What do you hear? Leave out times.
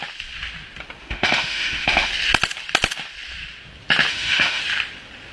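Small-arms gunfire in a trench fight.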